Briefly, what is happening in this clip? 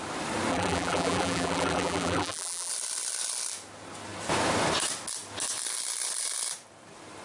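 Electric arc welding on steel flat bar and tube: about six bursts of steady hissing arc, each starting and stopping abruptly with short pauses between them.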